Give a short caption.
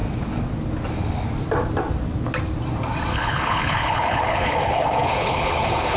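Two short knocks.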